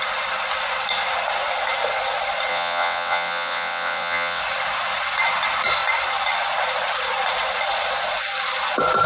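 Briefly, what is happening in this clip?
Spiced masala sizzling in hot oil in a pressure-cooker pan, with scattered clicks and taps of a spatula scraping powdered spices off a plate and stirring the pan.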